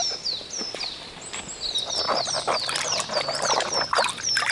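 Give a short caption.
Water splashing and sloshing as hands rub eggplants and tomatoes clean in a plastic tub of water, with birds chirping steadily in the background.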